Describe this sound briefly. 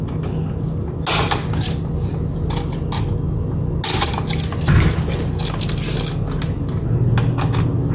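Scattered light metallic clicks and taps from wiring a 3-way light switch by hand: copper wires being bent and twisted with pliers, the switch's metal strap and screws knocking, and a screwdriver on a terminal screw.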